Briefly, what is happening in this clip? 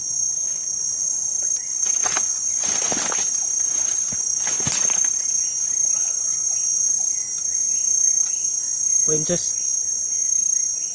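A steady high-pitched insect chorus from the forest.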